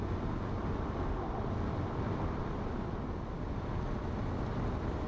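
BMW G 310 GS single-cylinder motorcycle engine running at a steady cruise while riding, under a constant rush of wind and road noise.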